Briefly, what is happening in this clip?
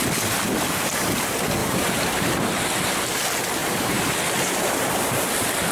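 Wind buffeting the microphone over the steady rush and splash of sea water past a boat under way.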